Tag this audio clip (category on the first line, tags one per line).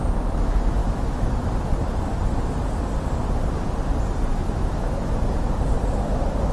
Soundscapes > Nature
artistic-intervention
soundscape
data-to-sound
alice-holt-forest
nature
modified-soundscape
field-recording
phenological-recording
raspberry-pi
weather-data
Dendrophone
natural-soundscape
sound-installation